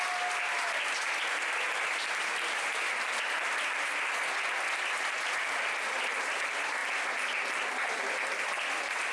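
Audience applauding steadily as a student is called up to receive an award.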